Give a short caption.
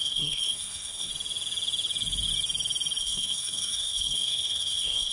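Jungle ambience.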